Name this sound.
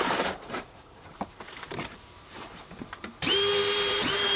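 drill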